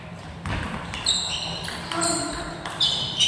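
Table tennis rally: the celluloid ball clicking off rubber-faced bats and the table in quick succession, echoing in a large sports hall, with several short high squeaks in the second half.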